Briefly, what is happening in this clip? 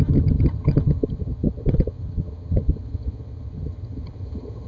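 Muffled underwater sound picked up by a camera held under the sea: a steady low rumble of water moving around the microphone, with many short clicks and crackles scattered through it.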